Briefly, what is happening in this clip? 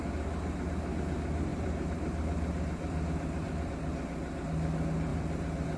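An engine idling steadily, a low even hum heard from inside a vehicle cabin.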